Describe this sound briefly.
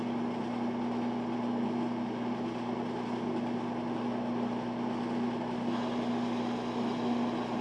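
Kalamazoo 7AW horizontal metal-cutting bandsaw starting up and running steadily, its blade feeding down through metal stock with a steady motor hum.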